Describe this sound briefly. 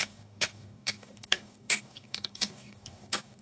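Slime being pressed and squeezed by hand.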